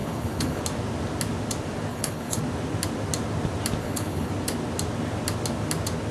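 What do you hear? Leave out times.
Small handheld pushbutton switch pressed over and over, each press and release giving a sharp click, so the clicks come in close pairs.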